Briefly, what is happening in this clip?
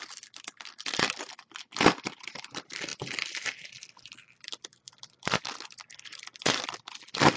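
Foil trading card pack wrappers crinkling and tearing as packs are opened, mixed with the clicks and slides of cards being handled and flicked through. It comes in several spells of crackle with short quiet gaps between them.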